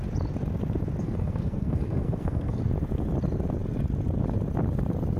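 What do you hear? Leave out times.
Wind buffeting the microphone of a camera on a moving bicycle: a loud, steady low rumble.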